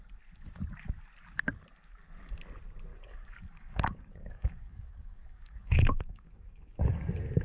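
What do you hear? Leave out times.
Water gurgling and sloshing around an underwater camera, with scattered sharp clicks and knocks and three longer surges of rushing water.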